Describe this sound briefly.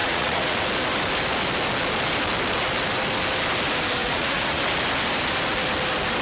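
Wind rushing over the microphone of a camera mounted on a Honda CG125 motorcycle at riding speed: a loud, steady hiss.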